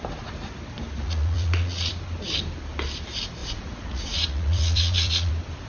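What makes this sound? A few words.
pastel on paper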